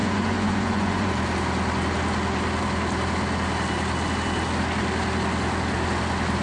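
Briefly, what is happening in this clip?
Caterpillar D6 bulldozer's diesel engine running at a steady, unchanging speed.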